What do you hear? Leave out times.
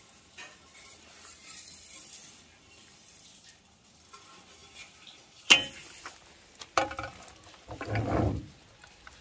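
Knocks and clicks of a steel scooter exhaust pipe being handled and clamped in a bench vise.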